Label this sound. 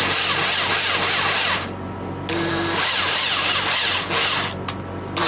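electric drill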